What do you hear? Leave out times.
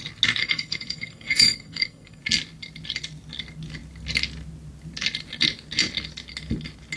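Ice cubes clicking and clinking as they are scraped against a ceramic saucer and knocked together in the hands: irregular sharp clicks throughout.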